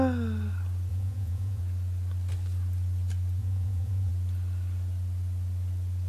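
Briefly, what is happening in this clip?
A steady low hum throughout.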